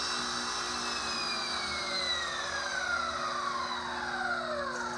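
Electric pressure washer motor driving an oil pump through a router speed controller, its whine sliding steadily down in pitch as the controller knob is turned down, the motor slowing under the controller's working triac speed control. A steady low hum runs underneath.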